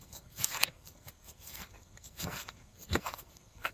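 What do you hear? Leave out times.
Glossy slime being squeezed, stretched and folded by hand, giving irregular wet clicks, pops and crackles.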